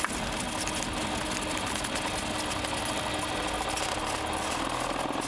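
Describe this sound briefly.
Cessna 172's engine and propeller running steadily at low taxiing power, heard inside the cabin as a constant drone with a steady hum.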